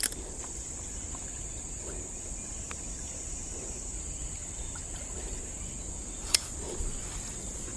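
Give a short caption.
Lure fishing with a baitcasting rod and reel.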